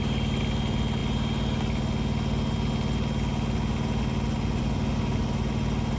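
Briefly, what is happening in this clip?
Diesel engine idling steadily, a close, even drone that holds the same speed throughout.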